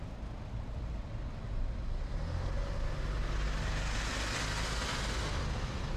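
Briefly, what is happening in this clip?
City street traffic with a steady low rumble.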